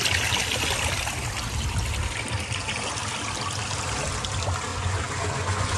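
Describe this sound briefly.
Water running from a pipe spout into a wooden trough, a steady splashing trickle that swells louder, drops back and swells again.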